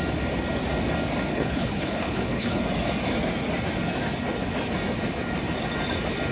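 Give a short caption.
Freight train cars rolling past at close range: a loud, steady rumble of steel wheels on the rails, with two thin, steady high tones above it.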